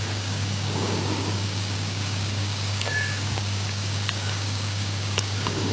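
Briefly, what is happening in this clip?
Steady hiss of a close studio microphone with a low, even hum under it and a few faint clicks.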